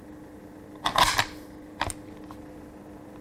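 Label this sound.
rifle bolt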